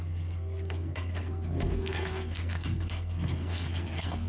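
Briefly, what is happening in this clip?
Paper banknote being handled: a $100 bill folded and slid into a clear vinyl cash-envelope pocket, making soft rustles and small scattered clicks over a steady low hum.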